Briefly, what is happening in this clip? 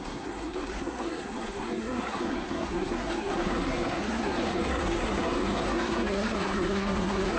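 Top agitator of a 500 L stainless homogenizer mixer running with its tank empty, on a variable-frequency drive: a steady motor and gearbox hum with a faint high whine.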